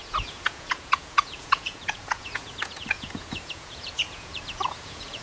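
Deutsches Buschhuhn bantam chicks peeping: many short, falling high peeps several times a second. The hen gives short, lower clucks among them, mostly in the first half.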